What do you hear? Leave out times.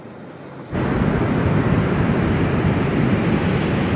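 Ocean surf: breaking waves and rushing whitewater.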